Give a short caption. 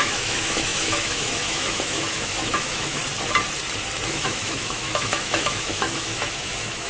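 Onions, ginger-garlic paste and green chillies sizzling steadily in hot oil in a pan while being stirred with a wooden spoon, with scattered sharp clicks throughout.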